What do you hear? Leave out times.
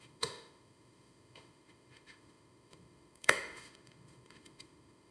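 Tarot cards being turned over and laid down by hand.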